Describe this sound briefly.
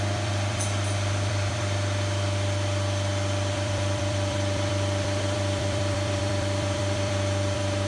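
Nissan 240SX's turbocharged KA24DET four-cylinder running on a chassis dyno: it holds a steady speed in gear.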